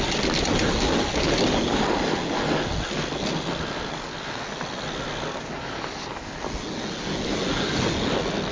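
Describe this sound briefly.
Fat bike riding along a forest trail: wind buffeting the microphone over the steady rumble of the wide tyres, with scattered knocks and rattles from the bike.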